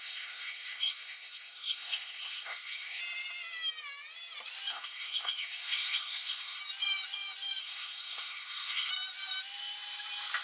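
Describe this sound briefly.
Wire wheel on a power tool scrubbing surface rust off a steel body panel down to bare metal. Its whine wavers up and down all the way through as the load on it changes.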